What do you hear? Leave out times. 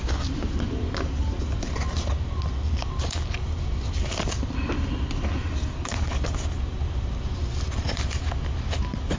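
Hands sleeving trading cards: thin clear plastic sleeves crinkling, with scattered sharp clicks and snaps as cards are handled. A steady low hum runs underneath.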